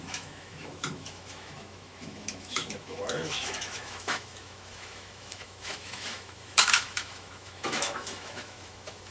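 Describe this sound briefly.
Sheet-metal furnace cabinet and parts clanking and rattling as they are worked on by hand.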